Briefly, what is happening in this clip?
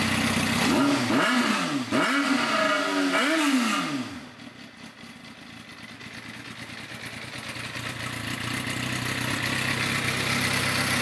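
Suzuki GSX-R600 inline-four engine revved a few times.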